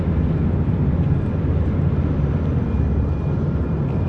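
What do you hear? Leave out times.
Steady low engine rumble of a river bus catamaran passing on the river.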